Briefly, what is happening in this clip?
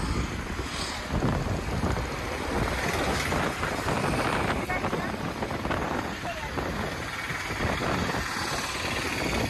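Wind rushing and buffeting over the microphone on a moving two-wheeler, with engine and road noise underneath, loud and gusty.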